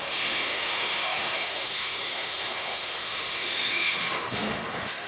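Sawmill saw cutting wood: a loud, steady, high-pitched hiss for about four seconds, then a few knocks about four and a half seconds in as it drops back to quieter machine running.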